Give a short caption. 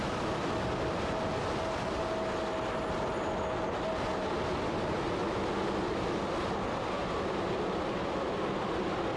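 Steady rush of wind on the microphone and tyre rumble from a bicycle descending a paved road at speed, with a faint hum underneath that drifts slightly in pitch.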